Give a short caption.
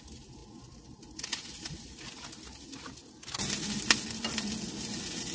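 Daikon radish sprouts and baby arugula sizzling in grapeseed oil in a frying pan, with light clicks of handling.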